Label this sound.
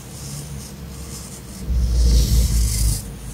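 marker pen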